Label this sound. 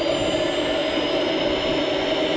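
jet turbine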